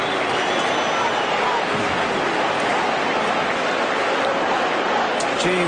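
Large stadium crowd making a steady noise of cheering and chatter after a goal, with faint voices mixed in.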